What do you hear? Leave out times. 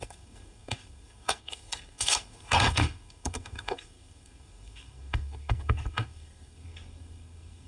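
Irregular clicks, taps and knocks of clear-mounted rubber stamps on an acrylic block being cleaned, inked on an ink pad and handled on a desk.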